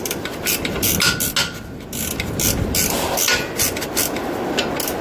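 Ratchet and socket working a 15mm exhaust flexi-pipe nut loose: three sharp metallic clicks with a short ring, with fainter clinks and handling noise between.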